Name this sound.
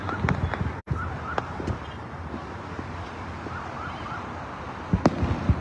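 fireworks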